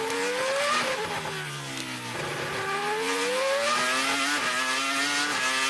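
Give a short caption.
Onboard sound of a 2002 Arrows A23 Formula 1 car's Cosworth V10 at racing speed.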